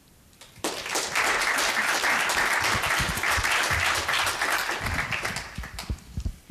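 Audience applauding, starting about half a second in and dying away near the end, with a few low thumps underneath.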